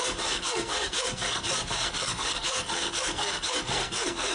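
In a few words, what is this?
hand saw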